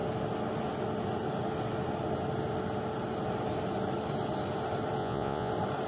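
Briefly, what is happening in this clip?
Steady rural outdoor background noise with a faint low hum and faint, rapidly repeated high chirping.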